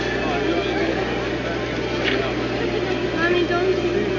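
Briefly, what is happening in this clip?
Indistinct chatter of several people talking around the camera, no words clear, over a steady low electrical hum from the old video recording.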